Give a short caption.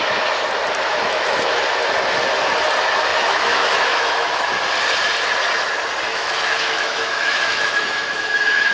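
An Airbus A340-600's four Rolls-Royce Trent 500 jet engines during the landing roll on a wet runway: a steady loud rush of jet noise with a high whine in it.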